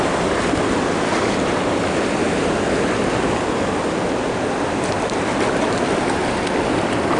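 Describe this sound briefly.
Fast river rapids rushing steadily close by, with a few faint clicks now and then.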